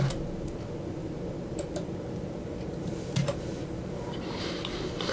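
A quick run of computer keyboard keystrokes at the start, then a few single clicks spaced out, the loudest about three seconds in.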